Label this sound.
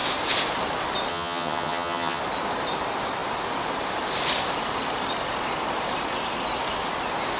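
plastic bag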